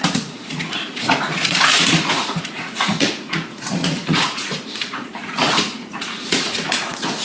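Two dogs play-fighting on a tile floor: short, irregular scuffles and breathy dog noises, the loudest about one and a half seconds in.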